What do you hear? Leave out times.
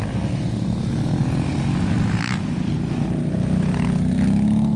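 Off-road vehicle engines, a 4x4 and quad bikes, running at low revs, with scattered clicks and knocks.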